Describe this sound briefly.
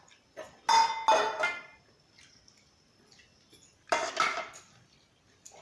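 Stainless steel plate, bowls and vessel clinking and scraping in scattered bursts during a meal eaten by hand.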